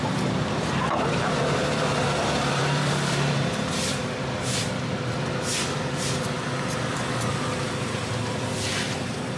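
A metal spoon beating surf clams into raw egg in a ceramic bowl: repeated short scrapes and clinks against the bowl, over a steady low rumble. One sharp click sounds about a second in.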